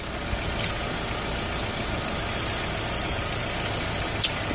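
Steady low rumble of a vehicle engine idling, with one sharp click near the end.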